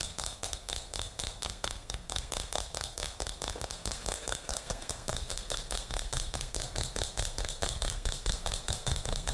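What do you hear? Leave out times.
Fast, continuous tapping on a small round plastic lid right up against the microphone: a rapid, even stream of sharp clicks.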